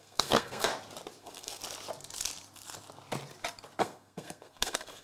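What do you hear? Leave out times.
Cardboard hobby boxes of 2022-23 Panini Revolution basketball cards being torn open, and the foil card packs inside crinkling as they are pulled out and stacked. The sound comes in irregular bursts of tearing and rustling.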